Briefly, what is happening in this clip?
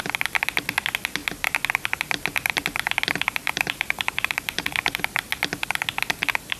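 Fast typing on an Akko 5075B mechanical keyboard with factory-lubed Lumia Duhuk Bitter Tea switches, a polycarbonate plate and PBT cherry-profile keycaps: a rapid stream of key clacks. Two single clicks come first.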